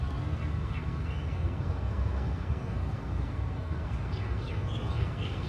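Outdoor ambience with a steady low rumble, and small birds chirping: a couple of chirps about half a second in and a quick run of chirps a little past the middle.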